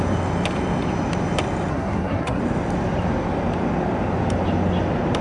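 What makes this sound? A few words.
harbour ambience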